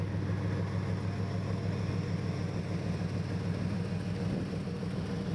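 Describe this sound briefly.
Diesel locomotive engine running steadily under a freight train of loaded hopper wagons rolling past.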